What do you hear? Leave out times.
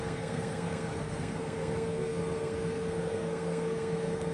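CO2 laser cutter running a cutting job: a steady mechanical hum from its fans, air pump and gantry motors.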